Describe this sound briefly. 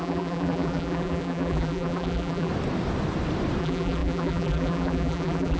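Steady rain falling on the open water of a lake: an even, unbroken rushing noise that stays at one level.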